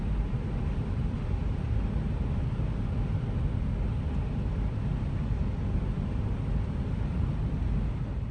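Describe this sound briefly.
Corn harvesting machinery running steadily.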